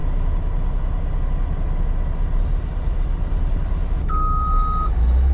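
Semi truck's diesel engine idling with a low rumble, heard from inside the cab. About three and a half seconds in, a backup alarm starts beeping, one long beep about every second, from a machine reversing during loading.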